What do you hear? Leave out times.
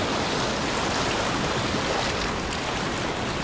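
Whitewater rapids rushing and splashing around a kayak, heard close up from the boat.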